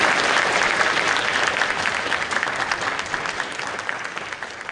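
Audience applauding, a dense clatter of clapping that fades out steadily until it is almost gone at the end.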